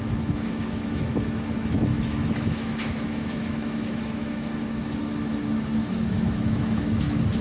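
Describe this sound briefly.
Fishing vessel's machinery droning steadily at a constant low pitch, with a few sharp knocks now and then.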